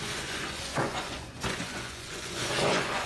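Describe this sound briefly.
Soapy, foam-soaked sponges squeezed and wrung by hand in a sink of sudsy water: wet squishing of foam and water in irregular bursts, with a few sharper splats.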